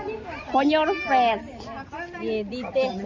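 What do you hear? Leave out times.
People talking, some voices high-pitched; no other sound stands out from the speech.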